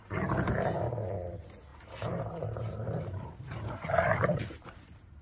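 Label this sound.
dog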